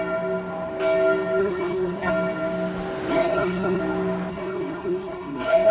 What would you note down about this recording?
Recorded from my balcony: on the event of the global refugees day, churches were called to chime bells for refugees who died while fleeing. Luckily the one in Nansenstrasse joined. This is a 3 min extract from a recording 8 pm until 8.15 pm. beyerdynamic mic / sound device recorder